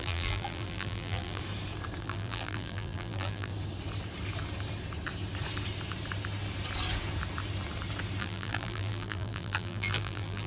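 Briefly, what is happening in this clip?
Week-old Shiba Inu puppies suckling at their mother's teats: a steady patter of small wet smacking and clicking sounds, with a few louder brief sounds scattered through.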